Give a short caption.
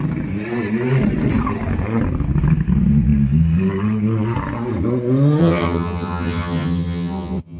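Rally car engines passing at speed, revving hard with the pitch climbing and falling through the gears.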